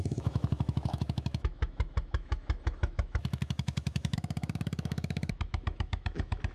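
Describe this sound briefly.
Modified Royal Enfield Bullet single-cylinder motorcycle engine running at low revs while the bike climbs a rough, rocky dirt track. The sound shifts abruptly several times, with stretches of separate, evenly spaced exhaust thumps.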